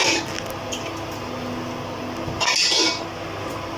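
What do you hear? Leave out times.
Serving spoon scraping meat sauce out of a metal pot and clattering against a glass baking dish.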